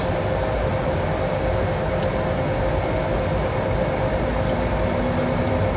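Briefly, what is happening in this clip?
Steady flight-deck noise inside an Airbus A220-300 on final approach.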